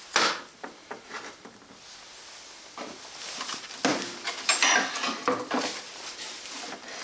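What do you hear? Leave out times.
Clattering and knocking of snowblower handle parts being handled and fitted, mixed with crinkling of packing plastic being pulled off, in a run of irregular clicks and rustles.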